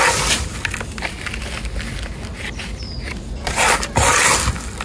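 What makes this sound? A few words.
scraping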